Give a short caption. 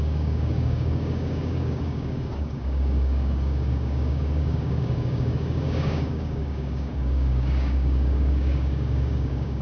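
Lorry engine running with a steady low drone and road noise, heard from inside the cab.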